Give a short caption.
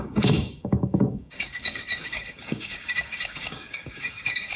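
Glass jar filled with wood shavings being handled.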